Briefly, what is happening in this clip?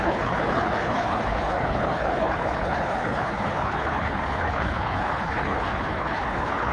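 Steady dual-carriageway traffic noise: tyre roar and engines of cars and lorries passing below.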